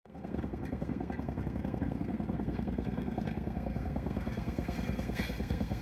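Narrow-gauge rail speeder's small engine running at a steady, rapid beat as the speeder rolls past close by on the track; the sound starts abruptly just after a brief drop-out near the start.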